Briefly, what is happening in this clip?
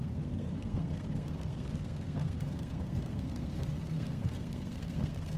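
Rain pattering on a car's windshield, heard from inside the cabin, together with the car's engine and tyres on the wet road.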